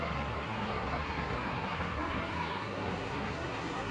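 Steady low background noise of wind on the microphone and distant vehicles, with no distinct events.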